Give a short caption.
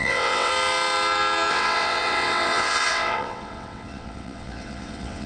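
Maryland Midland EMD GP38-3 diesel locomotives: a short horn blast.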